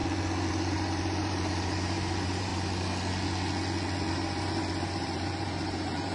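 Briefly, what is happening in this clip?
White 2-105 tractor's six-cylinder diesel engine running at a steady speed with a deep, constant drone, under load as it pulls a discbine mower through hay.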